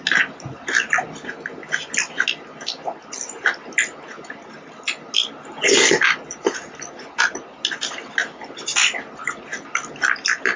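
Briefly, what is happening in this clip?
Mukbang eating sounds from cup jelly with red grapes: a plastic spoon clicking and scraping in clear plastic cups, with wet squishing, slurping and chewing of the jelly and grapes. The sounds come irregularly.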